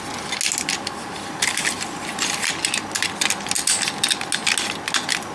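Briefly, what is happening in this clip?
Plastic parts and joints of a VF-1A Valkyrie transformable toy figure clicking and clacking as they are handled and swung into place, with irregular small clicks and a few louder snaps.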